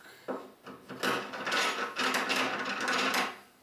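A thin threaded rod being screwed by hand into the corner fitting of a terrarium base: a knock about half a second in, then a scraping, rattling rasp for about two seconds as the rod is twisted home.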